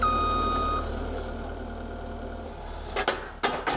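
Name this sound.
skid steer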